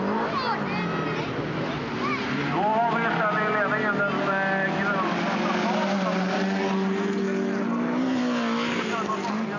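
Several folkrace cars' engines running and revving on a dirt track, their pitch rising and falling as they accelerate and lift.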